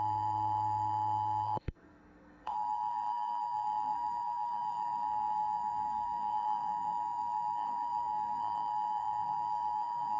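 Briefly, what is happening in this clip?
Emergency Alert System broadcast.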